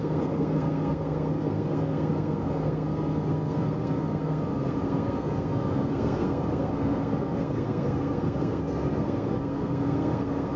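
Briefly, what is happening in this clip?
Cabin noise of an Airbus A320-214 climbing out after take-off: the CFM56 turbofans and the airflow give a loud, steady roar with a constant hum and a higher drone.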